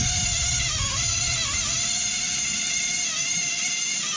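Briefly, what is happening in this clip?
Axial Capra 1.9 RC rock crawler's electric motor and geared drivetrain whining as it is driven. The pitch rises and falls with the throttle, and the whine stops and starts many times.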